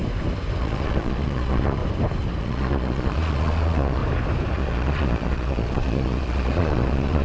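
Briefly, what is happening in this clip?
Honda CB500X's parallel-twin engine running steadily while riding, with wind buffeting the camera microphone.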